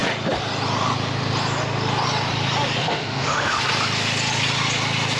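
1/10-scale RC mini truggies racing on a dirt track, their motors revving up and down in short rising and falling sweeps as they accelerate and brake. A few sharp knocks come near the start and about two and a half seconds in, over a steady low background hum.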